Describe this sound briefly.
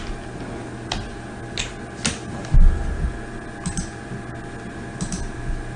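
Computer keyboard keys and mouse buttons clicking irregularly over a steady electrical hum.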